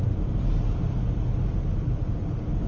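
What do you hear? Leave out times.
Cabin sound of a 2024 Volvo XC40 B3, a 2.0-litre four-cylinder mild-hybrid petrol, driving on a wet road: steady engine and tyre rumble.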